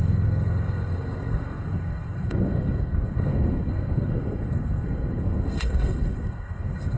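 Golf iron (a 5-iron) striking the ball: one sharp crack about five and a half seconds in. Low rumble of wind on the microphone throughout.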